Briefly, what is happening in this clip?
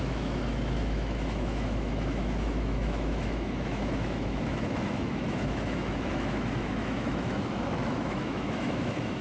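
Container freight train of flat wagons rolling past at close range, a steady rail noise throughout.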